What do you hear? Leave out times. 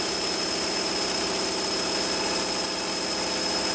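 Supercharged Corvette ZR1's V8 running at a steady speed on a chassis dyno, driving the rollers.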